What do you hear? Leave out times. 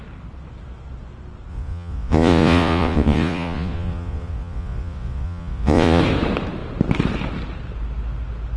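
A 13-shot consumer firework cake firing: about six sharp reports.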